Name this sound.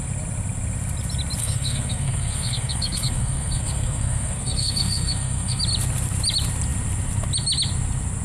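bird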